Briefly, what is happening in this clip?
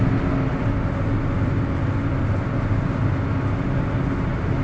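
Ferry boat's engines and machinery running, a steady drone with a constant hum over a rushing noise, unchanging throughout.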